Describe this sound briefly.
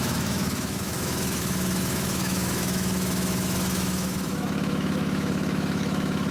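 Motorboat engine running steadily while the boat cruises, over a constant rushing noise.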